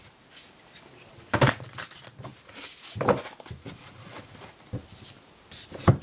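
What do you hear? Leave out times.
A deck of oracle cards being shuffled by hand: bursts of rustling and flicking card noise, about five rounds with short pauses between.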